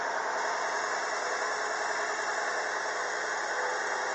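Nissan VQ23DE 2.3-litre V6 engine idling steadily.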